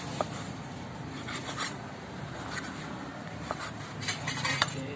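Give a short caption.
Steel cleaver cutting grilled pork on a wooden chopping block: scattered sharp knocks.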